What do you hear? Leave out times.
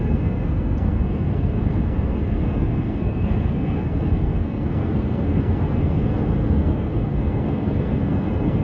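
Airbus A320-family jet engines running at takeoff thrust during lift-off and the initial climb, heard inside the cabin beside the engine as a steady, loud rumble.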